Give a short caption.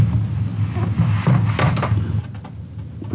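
Aluminum sliding glass door panel knocking and thunking as it is seated in the frame head and its bottom swung onto the track.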